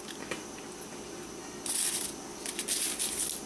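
Small plastic spoon scraping in a plastic tray and crackling through loose crunchy sugar-candy bits. The scratchy bursts come about one and a half seconds in and again in a run of several short bursts near the end.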